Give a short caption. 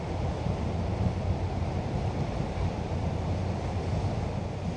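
Jet boat engine running with rushing water and wind buffeting the microphone, a steady low hum under a broad wash of noise.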